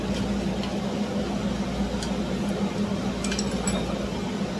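A few faint light clicks and clinks of small hand tools, a pick working at the chainsaw's housing and metal tools on the bench, several of them close together near the end. Under them runs a steady shop hum.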